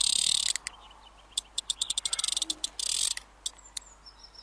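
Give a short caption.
Spinning reel's drag clicking in rapid runs as a hooked carp pulls line off it, with brief faint bird chirps.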